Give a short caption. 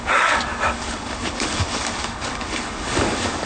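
A man's heavy, sharp breaths and sniffs as he fights back tears.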